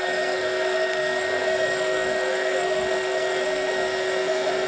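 Hot air gun running steadily, blowing hot air: a steady whine from its fan motor over the rush of air.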